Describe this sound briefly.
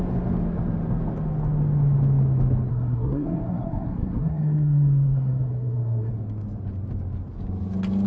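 2016 Volkswagen GTI's turbocharged four-cylinder engine, with a Cobb tune and an upgraded exhaust, heard from inside the cabin.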